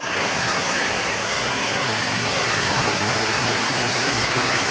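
Small waterfall pouring over a low stone weir and splashing below: a steady rushing of water heard close up.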